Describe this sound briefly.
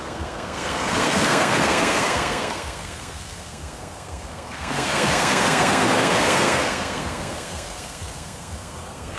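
Small sea waves breaking and washing up onto a sandy beach.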